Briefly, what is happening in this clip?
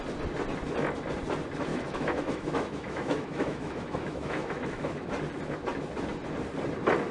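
Wheels of a small 1920 steam switching locomotive rolling along the track, heard from its front pilot.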